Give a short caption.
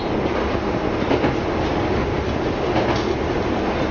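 Inside a Tsugaru Railway diesel railcar running along the line: a steady running rumble from the car.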